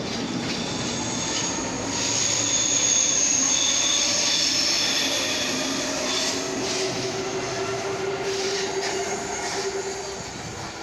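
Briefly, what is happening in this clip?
RER B MI79/MI84 electric multiple unit running past along a platform on curved track.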